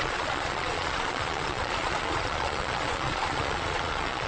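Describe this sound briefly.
Steady rush of water falling and splashing into a pool, as from a wall waterfall.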